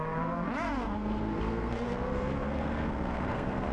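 Superbike engine accelerating hard in one gear, its pitch climbing steadily, over steady wind rush. About a second in, another motorcycle close by revs sharply up and drops back down.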